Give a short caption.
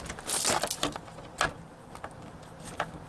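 Scattered clicks and knocks of a metal-legged folding camping table being handled and set on gravel.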